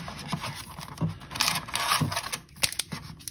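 Foil Pokémon booster-pack wrappers rustling and crinkling as they are handled and lifted out of a plastic blister tray. Several sharp plastic clicks and taps come near the end.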